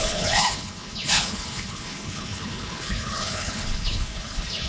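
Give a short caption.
FPV quadcopter (Five33 Switchback Pro on T-motor 2208 motors with 5-inch props) whining in the distance.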